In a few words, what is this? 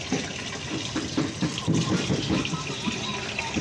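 running water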